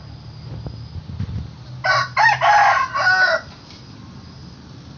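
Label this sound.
rooster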